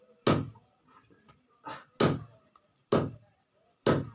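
A heavy knife chopping raw chicken on a wooden log chopping block: four hard chops spaced about a second apart.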